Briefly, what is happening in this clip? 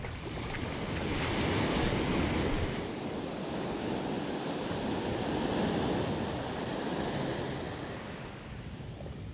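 Wind buffeting the microphone over the low wash of small surf.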